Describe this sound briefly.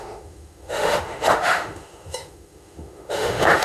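Kitchen knife slicing through an eggplant on a wooden cutting board: three separate cuts, each a short scrape ending on the board.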